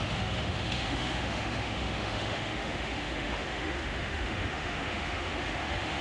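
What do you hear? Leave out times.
Fast-flowing river in spate rushing under a low footbridge: a steady hiss of churning water.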